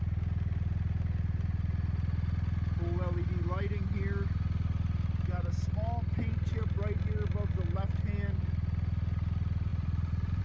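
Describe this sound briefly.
BMW R1250RS's boxer-twin engine idling steadily, a constant low hum with no revving.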